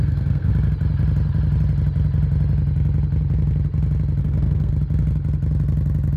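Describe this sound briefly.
The Harley-Davidson Street XG500's 500 cc liquid-cooled V-twin idling steadily, heard close to the exhaust.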